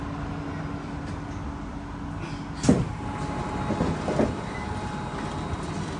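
Train passenger doors opening at a station stop: one sudden loud clunk about two and a half seconds in as the doors release and slide open, then a few smaller knocks over the next second and a half, over the train's steady hum.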